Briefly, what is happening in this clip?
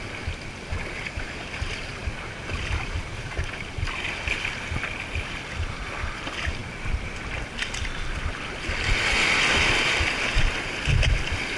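Shallow surf washing and sloshing around people wading, with wind buffeting the microphone in low thumps.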